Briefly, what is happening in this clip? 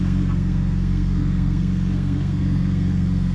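Toyota MR2 Spyder's swapped-in 2ZZ-GE 1.8-litre four-cylinder engine.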